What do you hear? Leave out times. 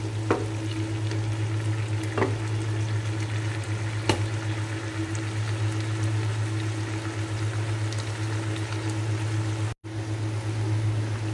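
Whole shrimp sizzling with garlic and onion in a nonstick frying pan.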